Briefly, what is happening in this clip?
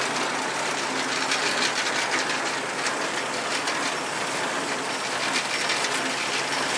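Ford Jubilee tractor's four-cylinder gasoline engine running as the tractor is driven, heard from the driver's seat.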